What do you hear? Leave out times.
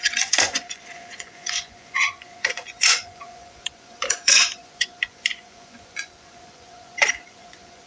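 Small plastic parts of a toy train brake van clicking, knocking and scraping against each other and the tabletop as it is taken apart.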